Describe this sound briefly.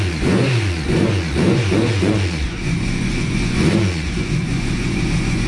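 Triumph race motorcycle's engine running steadily on its first start after assembly.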